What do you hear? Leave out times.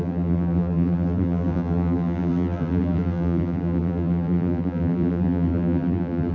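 Steady cabin noise inside an Aer Lingus Airbus A320 airliner through the flare, touchdown and landing roll: even engine and airflow noise with no distinct thump.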